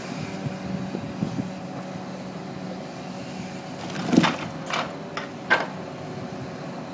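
Truck-mounted hydraulic timber crane running with a steady hum from the lorry's engine and hydraulics. About halfway through come several hard wooden knocks over a second and a half, as the grab sets a load of logs down on the pile.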